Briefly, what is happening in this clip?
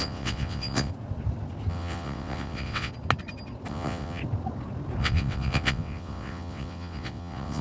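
A hatchet striking a wooden stake: sharp knocks in short clusters.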